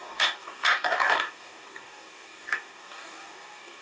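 Hard plastic knocks and clicks as the filler cap on top of a small home espresso machine is unscrewed and set down: two sharp knocks in the first second, the second the loudest, a brief rattle after it, and a lighter click later.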